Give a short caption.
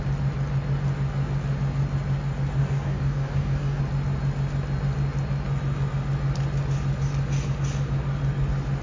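A pot of chicken soup at a rolling boil under a steady low hum.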